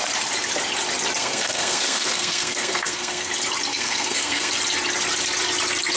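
Steady rush of running water from an aquaponic system, with a brief rustle of dry pea vines being pulled out about two seconds in.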